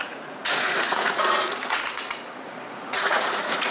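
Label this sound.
glassware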